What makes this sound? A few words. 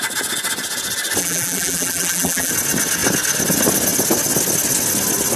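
sandpaper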